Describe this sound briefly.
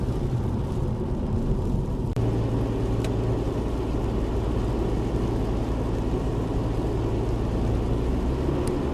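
Steady low engine hum and tyre noise heard from inside a vehicle on a snow-covered road.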